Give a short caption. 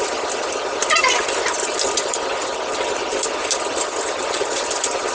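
3D puzzle pieces being handled and pressed together by hand.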